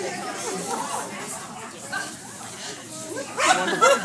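People chatting in a large hall, with a dog barking among the voices and a louder burst of sound near the end.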